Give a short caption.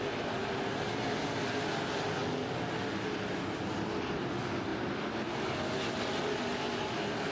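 Engines of a pack of IMCA dirt-track race cars running at racing speed, several cars at once, loud and continuous without a break.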